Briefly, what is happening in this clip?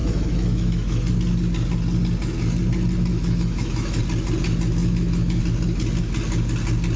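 Triumph Stag's original 3.0 V8 running on just its two exhaust downpipes, with no silencers fitted.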